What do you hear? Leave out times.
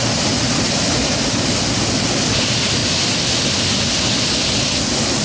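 Waterfall plunging onto rocks and into its pool: a loud, steady rush of water.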